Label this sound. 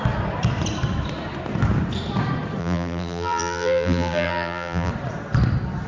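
basketball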